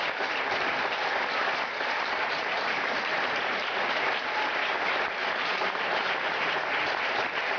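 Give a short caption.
Audience applauding: many hands clapping in a dense, steady stream that holds an even level.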